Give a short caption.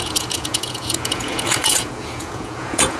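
Steel watchmaker's tweezers clicking and tapping on small brass wheels and the metal main plate of a wristwatch movement as the wheels are set in place.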